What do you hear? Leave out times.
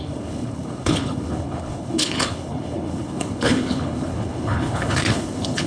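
A few separate sharp knocks and clicks over a low steady background.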